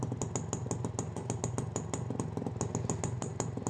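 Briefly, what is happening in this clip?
Honda motorcycle engine idling steadily, heard at the exhaust silencer outlet: a low, even exhaust note with a sharp, rapid, regular ticking over it, which the owner puts down to the CDI ignition unit.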